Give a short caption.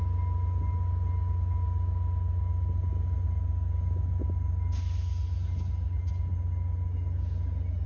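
VIA Rail passenger train of LRC coaches behind an F40PH diesel locomotive rolling past close by.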